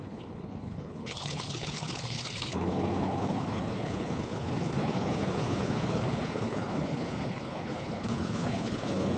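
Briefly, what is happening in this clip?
Outdoor fountain water splashing and falling in a steady rushing hiss, its brightness shifting abruptly a few times.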